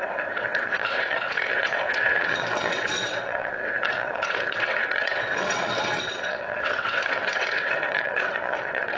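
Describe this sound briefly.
Wooden balls rolling and clicking along a wooden marble-run track.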